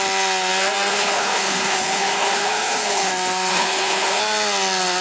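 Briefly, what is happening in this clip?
Gasoline chainsaw running under load while cutting through thick lake ice, its engine pitch rising and falling in a slow, repeated rhythm as the bar is worked through the cut.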